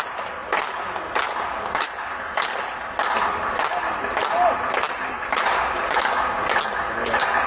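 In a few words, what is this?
handclapping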